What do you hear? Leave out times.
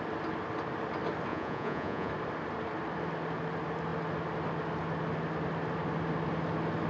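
Ferry engine running steadily, heard loud on deck, with a steady hum of engine tones.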